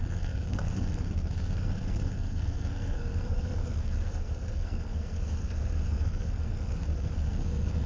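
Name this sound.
motorcycle engine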